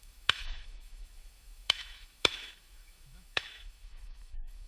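Four sharp cracks at uneven intervals, each trailing off in a brief hiss, over a low wind rumble.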